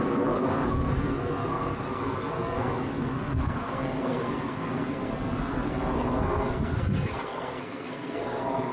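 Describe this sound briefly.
Steady mechanical drone of a distant engine, with a faint high whine pulsing on and off above it and a few low thumps.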